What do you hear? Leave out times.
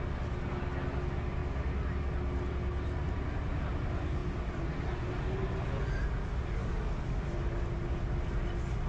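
Ferry's engines running underway, a steady low drone.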